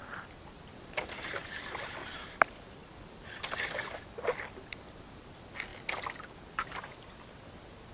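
Small waves sloshing and splashing against a small boat's hull in short bursts, with a single sharp click about two seconds in.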